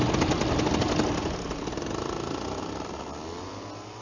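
Paramotor engine running in flight with a rapid rattling beat, fading out gradually.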